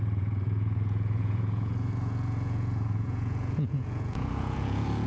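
Rusi Gamma motorcycle engine running steadily while riding. About four seconds in there is a brief break with a click, then the engine pitch climbs as it accelerates.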